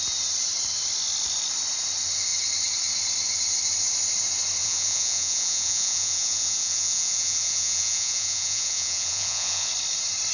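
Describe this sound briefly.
Steady, high-pitched chorus of summer insects over the rice paddies.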